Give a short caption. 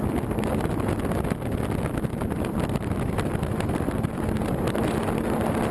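RC model airplane's motor and propeller running steadily in flight, heard from an onboard camera just behind the propeller, with heavy wind rush over the microphone.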